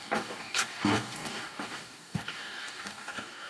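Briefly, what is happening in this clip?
Fairly faint, irregular footsteps and scuffs on a rocky floor, with small knocks, from someone making his way through a low, narrow rock-cut tunnel.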